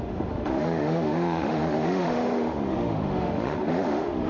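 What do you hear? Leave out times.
2017 Yamaha YZ250F's single-cylinder four-stroke engine being ridden hard.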